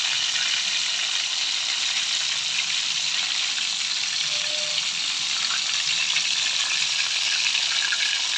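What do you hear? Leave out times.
Whole scored talakitok (trevally) frying in hot oil.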